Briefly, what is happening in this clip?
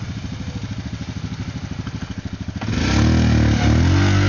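ATV engine running at low, even revs with a steady pulse.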